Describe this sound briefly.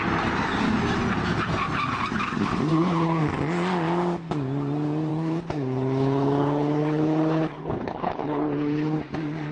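Mitsubishi Lancer Evolution IX rally car's turbocharged four-cylinder engine approaching and passing flat out, loud. The engine note drops and climbs again several times as it shifts gear.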